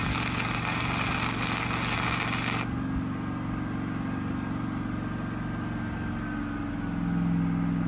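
Stick-welding arc crackling and sputtering as a rod is burned to fill pits in steel, breaking off suddenly about two and a half seconds in. A steady engine hum runs underneath and grows a little louder near the end.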